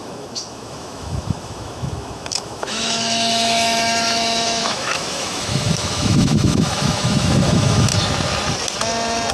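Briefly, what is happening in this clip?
Fujifilm instax mini 90 instant camera: a sharp shutter click.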